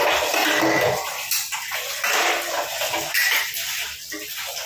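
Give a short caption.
Hand-washing stainless steel dishes at a sink: water splashing and running, with steel plates clinking and clattering as they are washed and set in the dish rack.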